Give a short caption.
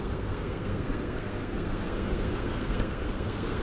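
Motorcycle cruising at highway speed: a steady engine note under heavy wind rush on the microphone.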